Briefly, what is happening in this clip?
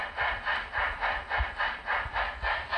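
LGB Saxon IV K garden-railway steam locomotive's sound decoder playing its running sounds through the loco's loudspeaker.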